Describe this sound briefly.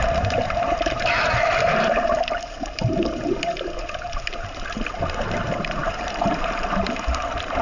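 Underwater sound picked up by a submerged camera.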